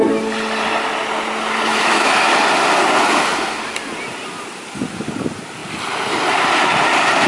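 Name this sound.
ocean waves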